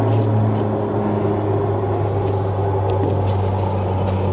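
A steady low engine hum that dips slightly in pitch about two seconds in.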